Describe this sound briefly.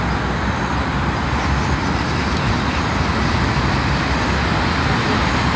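Steady distant road-traffic hum from the city across the water.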